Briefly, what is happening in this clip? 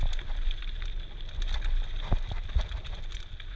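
Mountain bike riding fast down a dirt trail, heard from a camera on the bike: a steady rumble of wind on the microphone and tyre noise, with frequent sharp clicks and knocks as the bike rattles over bumps.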